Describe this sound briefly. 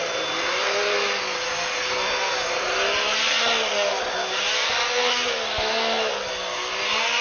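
Hoover WindTunnel MAX bagged upright vacuum running with its air-driven turbo brush tool on the hose, worked back and forth over stair carpet. A loud rush of air with a steady motor whine over a lower hum that rises and falls in pitch again and again as the tool is pushed and pulled.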